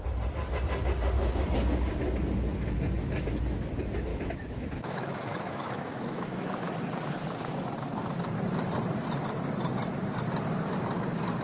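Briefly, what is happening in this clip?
Diesel locomotives of a freight train approaching, a deep engine rumble growing louder.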